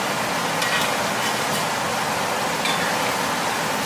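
Battered pieces deep-frying in a wok of hot oil, a steady sizzle, with two light clicks of the metal ladle and skimmer against the wok, about a second in and again near three seconds.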